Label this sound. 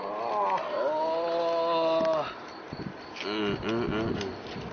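human voice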